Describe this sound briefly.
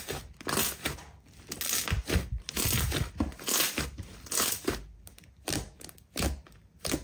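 Slime being pressed and squeezed by hand, crackling and crunching with each press in a quick steady rhythm.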